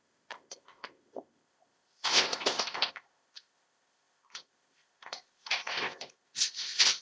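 A large sheet of paper being handled and smoothed by hand over a diamond painting canvas: irregular crinkling and rustling, with a longer rustle about two seconds in and a quick run of rustles near the end.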